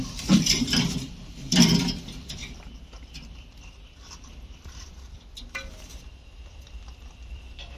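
Alexandrine parrots moving about on a wire cage floor and feeding from a steel bowl of watermelon. Two louder bursts of scraping and rattling come about half a second and one and a half seconds in, followed by soft scattered clicks of beaks and feet.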